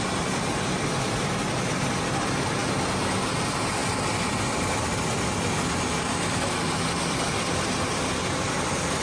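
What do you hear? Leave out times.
6N70 mini rice mill running steadily while milling paddy, a dense, even mechanical whir with a few faint steady hums on top.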